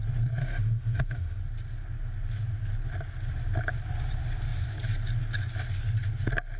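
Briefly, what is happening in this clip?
Rushing wind buffeting a GoPro camera's microphone during a fast ski run through fresh powder, with skis hissing through the snow and scattered knocks.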